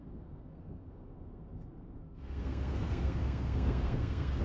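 Wind and water noise with a steady low rumble. About two seconds in it cuts abruptly to a louder, brighter wash of wind on the microphone and water.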